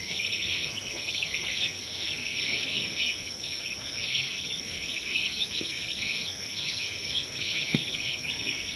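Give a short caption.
Dense, steady chorus of insects chirring, with a continuous high whine above it.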